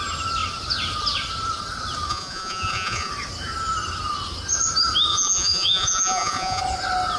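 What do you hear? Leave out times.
Wild birds calling.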